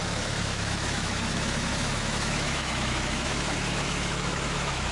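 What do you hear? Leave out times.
Engines of a UAZ van and a Toyota RAV4 on a tow strap running slowly through deep floodwater, with water churning and rushing around the wheels and bodywork.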